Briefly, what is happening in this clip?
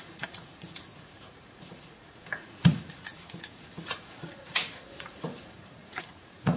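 Wooden rolling pin rolling and knocking on a stone rolling board as dough is rolled thin: a scatter of light clicks and taps.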